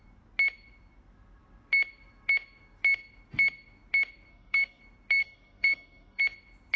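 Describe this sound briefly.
HC-204 omnidirectional 2D barcode scanner beeping to confirm each successful read.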